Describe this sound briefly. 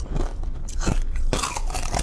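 Thin shards of balloon ice being bitten and chewed: a steady, dense stream of sharp cracks and crunches.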